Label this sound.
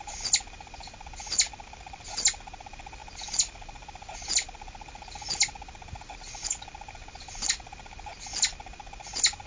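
flying squirrel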